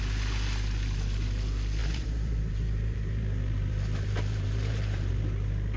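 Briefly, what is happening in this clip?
Mini excavator's diesel engine running steadily under load.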